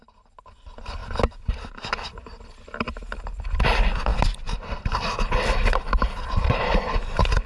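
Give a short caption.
Paddling a plastic sit-on-top kayak: irregular knocks and scrapes of the paddle and gear against the hull, with water splashing and wind rumbling on the camera microphone.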